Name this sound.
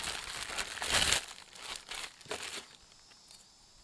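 packaging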